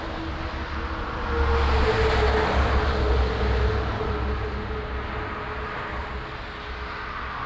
soundmap nrw: social ambiences/ listen to the people in & outdoor topographic field recordings
25 June 2009, 15:30